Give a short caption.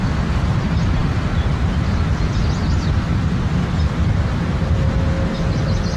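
Small songbirds chirping in quick high twittering phrases, a few times, over a steady low outdoor rumble.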